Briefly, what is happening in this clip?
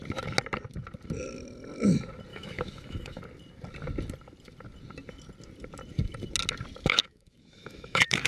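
Close rustling and scraping as a hunter pushes on foot through dry grass and bare brush, branches dragging across his clothing and shotgun, with scattered twig snaps and clicks.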